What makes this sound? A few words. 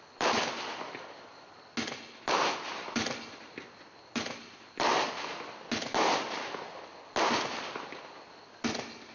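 fireworks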